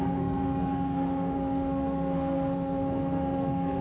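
Ship's anchor windlass machinery running with a steady mechanical hum: several constant tones over a low rumble, no change in pitch.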